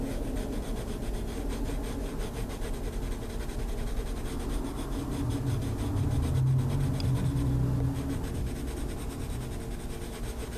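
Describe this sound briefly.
Coloured pencil rubbing and scratching across paper in continuous coloring strokes.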